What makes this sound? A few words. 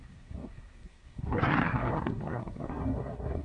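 wind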